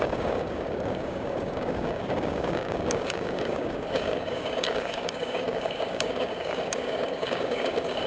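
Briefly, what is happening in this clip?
Steady rolling noise of a bicycle riding on an asphalt trail, with scattered sharp clicks and rattles over the constant hum.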